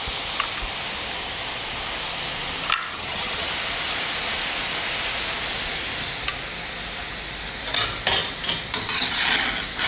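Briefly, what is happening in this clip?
Besan sev deep-frying in hot oil in a kadai, a steady sizzle throughout.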